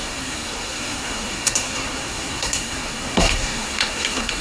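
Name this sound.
computer keyboard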